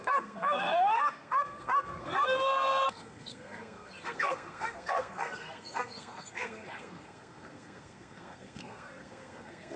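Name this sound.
dog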